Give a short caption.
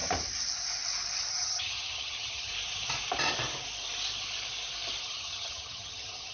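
Raw diced chicken thigh sizzling as it starts to sauté in hot oil in a frying pan, stirred with a wooden spoon, with a few knocks and scrapes of the spoon against the pan.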